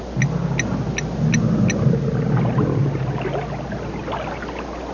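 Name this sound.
lion, goose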